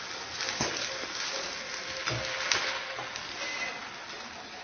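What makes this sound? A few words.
frying food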